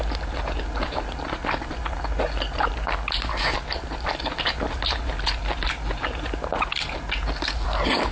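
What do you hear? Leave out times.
Close-miked eating sounds of a person chewing mouthfuls of rice and pork belly, with many short wet clicks and smacks throughout over a steady low hum.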